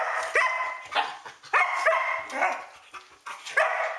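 Standard poodle barking repeatedly out through a glass door at night, about two sharp barks a second, with a short break about three seconds in.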